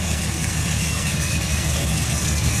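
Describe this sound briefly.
Motor vehicle engines running at low speed in a slow line of cruising cars.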